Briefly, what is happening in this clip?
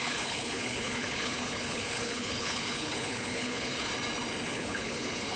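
Container wagons of a long freight train rolling past: a steady, loud noise of steel wheels running on the rails, with a few steady ringing tones over it.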